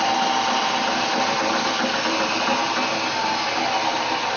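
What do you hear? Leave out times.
Drill press running at its highest spindle speed with a homemade magnet demagnetizer spinning in the chuck: a steady motor whir.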